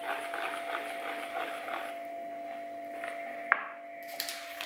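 Hand wire whisk stirring thick cocoa cake batter in a plastic bowl: soft, repeated scraping strokes. The whisking stops with one sharp click a little over three seconds in, followed by a few light rustles, all over a faint steady hum.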